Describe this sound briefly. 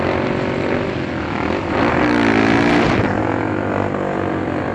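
Several ATV (quad) engines running on the road, their pitch rising and falling as the riders rev and shift.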